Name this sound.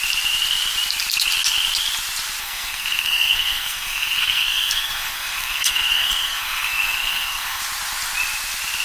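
raccoon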